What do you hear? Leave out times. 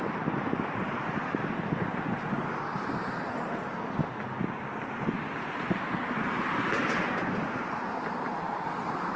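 Road traffic on a multi-lane street: cars passing one after another, each swelling and fading away, with wind on the microphone.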